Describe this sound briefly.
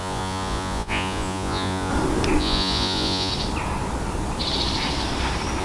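Woodland bird calling.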